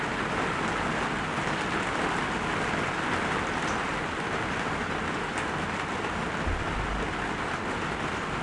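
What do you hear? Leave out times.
Light rain falling steadily, an even hiss with the odd drop ticking.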